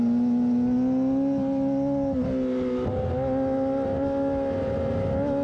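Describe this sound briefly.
Yamaha YZF-R6's inline-four engine at high revs through a LeoVince full-system exhaust, its pitch sweeping down and up as the bike is ridden hard. Several brief breaks in the note, where quickshifted gear changes go through.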